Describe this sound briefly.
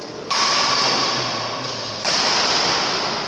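Badminton rackets striking a shuttlecock in a rally.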